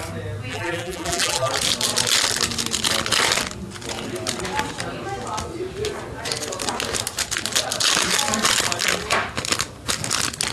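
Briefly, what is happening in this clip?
Foil trading-card pack wrappers being torn open and crinkled, in irregular bursts of crackling and rustling.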